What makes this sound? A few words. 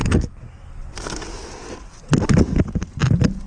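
footsteps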